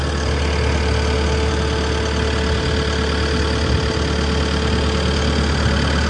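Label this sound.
excavator engine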